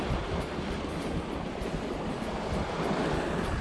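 Sea waves washing and breaking against a rocky shoreline, with wind buffeting the microphone in a gusty low rumble.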